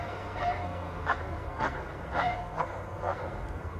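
A dog barking repeatedly, about two barks a second, over a low steady hum of a car engine.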